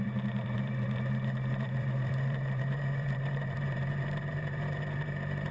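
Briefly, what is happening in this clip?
Motorcycle engine running hard at track speed.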